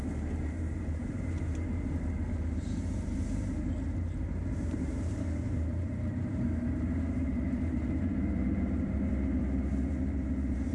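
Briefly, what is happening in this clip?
Peugeot Boxer van driving: a steady low engine and road rumble, with the engine note drifting slowly up and down.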